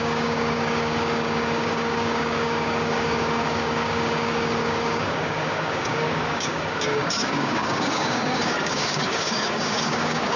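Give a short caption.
Caterpillar 340F tracked excavator running with its Cat C9.3 diesel and hydraulics as it swings and moves on steel tracks.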